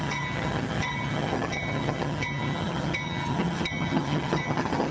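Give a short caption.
Diesel switcher locomotive running slowly past close by, its engine rumbling.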